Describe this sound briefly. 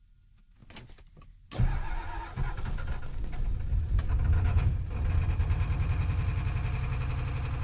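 1988 Ford F250's 7.3 IDI V8 diesel with a Banks turbo, cold-started after a glow-plug preheat.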